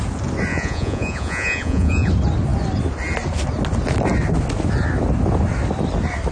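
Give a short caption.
Birds calling repeatedly in short calls, over a steady low rumble.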